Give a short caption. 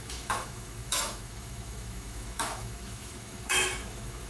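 Metal cookware clanking.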